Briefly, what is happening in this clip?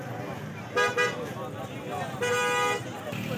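Two vehicle horn toots.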